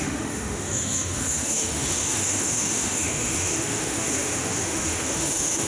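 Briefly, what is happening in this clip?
Jet airliner on the apron: a steady high-pitched whine over a low rumble.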